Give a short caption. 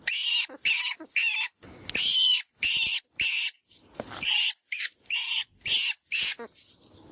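Rat and rodent distress squeaks from FoxPro's 'Vermin Pest Control' predator call.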